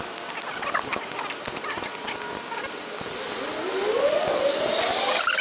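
Wheelchair being pushed over pavement, with steps and many small clicks from the wheels and ground. A rising whine builds past the middle, and a short, loud, high squeal comes just before the end.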